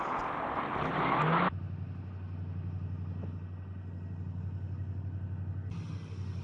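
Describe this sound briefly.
Caterpillar mining haul truck's large diesel engine running with a steady low drone.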